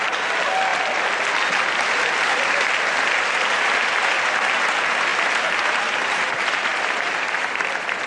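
Audience applauding, a dense steady patter of many hands clapping that eases off a little near the end.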